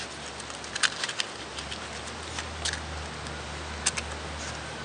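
Matches struck against the side of a matchbox several times: short, sharp scratchy strikes, the loudest about a second in. A low rumble of wind on the microphone runs underneath.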